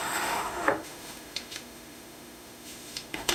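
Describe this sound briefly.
Plywood panels and metal tools being handled on a plywood drawer box: a few wooden knocks.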